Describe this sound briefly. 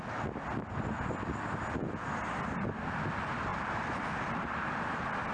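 Steady roar of airliner jet engines on takeoff, mixed with traffic rumble.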